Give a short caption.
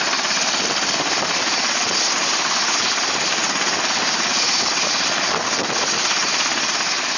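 Remote-control model Black Hawk helicopter running, its spinning rotors making a steady whirring noise.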